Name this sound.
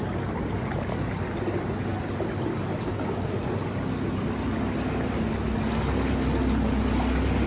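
motorboat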